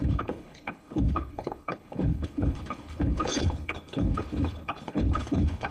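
Ring and pinion gears of a Chrysler 8¾-inch rear-end third member being rolled back and forth by hand through gear-marking compound to read the tooth contact pattern. Gear teeth click and clunk against each other, with about ten dull knocks at roughly two a second among lighter clicks.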